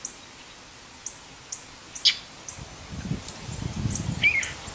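Outdoor ambience of small birds: faint high chirps repeating every half second or so, with a sharp call falling in pitch about two seconds in. A low rumble comes in about three seconds in and is the loudest part.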